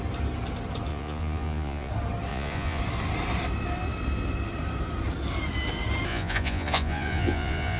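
Steady low rumble of indoor background noise in an airport terminal, with a few sharp clicks about six and a half seconds in.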